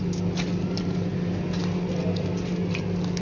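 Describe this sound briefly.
Oiled msemen dough squishing softly as hands pinch off small pieces and shape them into balls, with a few light clicks.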